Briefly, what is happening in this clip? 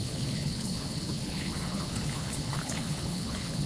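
Tap water running steadily into a sink while soapy hands squeeze and rub two wet bar soaps into lather, with small scattered wet clicks from the lather.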